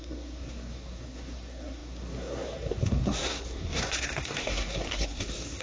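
Stiff cardstock paper being handled, rustling and crackling with small ticks, starting about halfway through after a quiet start.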